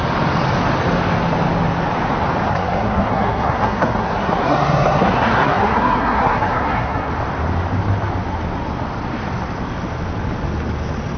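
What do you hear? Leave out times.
Heavy truck engine sounds that come and go and rise and fall in pitch.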